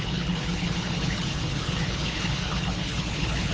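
Steady low rumble and hum of a warehouse store's background noise, with no distinct events.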